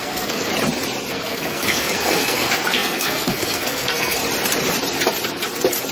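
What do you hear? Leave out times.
Hailstorm: a dense, steady hiss of falling hail, dotted with sharp clicks as hailstones strike hard surfaces.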